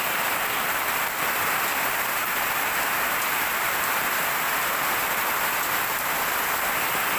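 Heavy rain falling steadily on wet pavement and grass, a dense even hiss of drops.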